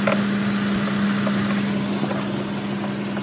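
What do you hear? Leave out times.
Steady hum inside a parked car's cabin, from the running car, with a few short clicks and knocks.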